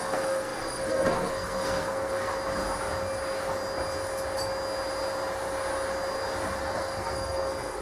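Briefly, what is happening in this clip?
A steady high-pitched whine over a constant hiss, from some running machine, with a few faint knocks.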